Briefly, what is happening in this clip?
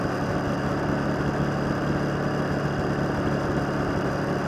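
Motorcycle engine running at a steady pitch while the bike cruises along, with no change in speed.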